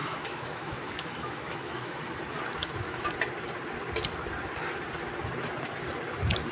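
Steady room noise with scattered light clicks of a steel spoon against a steel bowl, and one soft low bump past the middle.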